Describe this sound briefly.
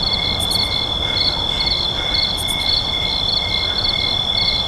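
Night-time insect chorus: crickets chirping in a steady high trill with rapid pulsing chirps, over a low background rumble.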